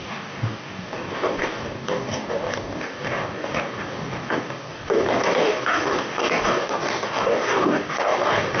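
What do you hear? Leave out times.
Cardboard scope box being handled and opened: light taps and scrapes.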